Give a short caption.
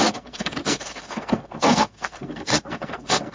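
Irregular clattering knocks and scrapes of a CRT television being taken apart by hand: the plastic back casing handled, wires pulled and the copper deflection yoke worked loose from the picture tube's neck.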